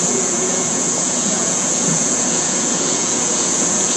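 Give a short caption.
Rainforest insects droning in a steady high-pitched chorus over an even background hiss.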